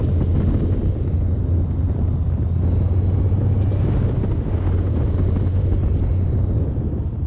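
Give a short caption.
A motor vehicle's engine running under way.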